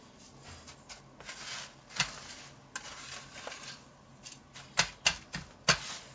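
A hand pressing and turning a bacon-wrapped cordon bleu in a stainless steel tray of panko breadcrumbs: soft crumbly scraping and rustling, then a quick run of sharp taps and knocks against the tray about four and a half seconds in.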